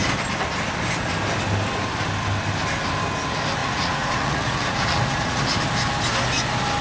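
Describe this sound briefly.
Diesel engines of a Liebherr R974B crawler excavator and a Mercedes-Benz SK dump truck running steadily.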